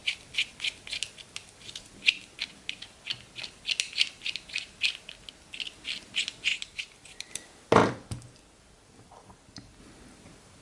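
Small rubber damper grommets squeaking against an M2 screw as they are twisted and pushed onto it, in a quick run of short, sharp squeaks about three a second. About seven and a half seconds in, a single louder knock, then faint handling of small parts.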